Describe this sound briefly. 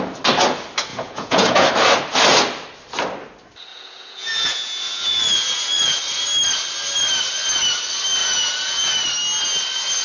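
Workshop tool work.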